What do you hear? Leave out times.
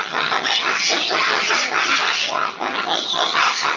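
A pack of dogs fighting over prey on the ground: a dense, continuous tangle of snarls and growls.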